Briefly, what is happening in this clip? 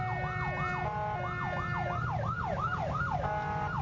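Police car sirens.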